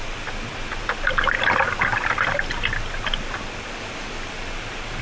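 Wing paddle blade working in calm water beside the kayak: a run of small splashes and drips about a second in, lasting a couple of seconds, then another short splash near the end.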